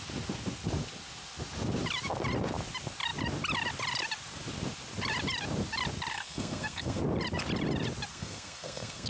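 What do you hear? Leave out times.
Outdoor ambience.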